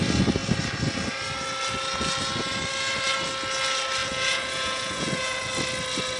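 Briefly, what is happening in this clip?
Radio-controlled model helicopter in flight, its motor and rotors giving a steady whine whose pitch drifts slowly up and down.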